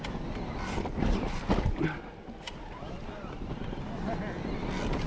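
Mountain bike rolling down a bare rock slab, with steady tyre and rattling noise and several sharp knocks, a few clustered between about one and two seconds in, as the wheels drop over rock steps. Wind buffets the microphone throughout.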